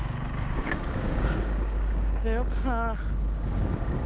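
Suzuki Gixxer SF single-cylinder motorcycle running while it is ridden in traffic, picking up speed. A steady low wind rumble on the microphone runs under it.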